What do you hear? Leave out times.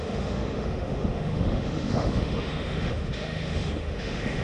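Engine of an Argo Avenger amphibious eight-wheeled ATV running steadily as it climbs out of the water and drives over the grassy bank.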